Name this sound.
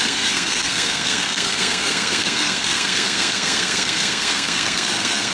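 rattle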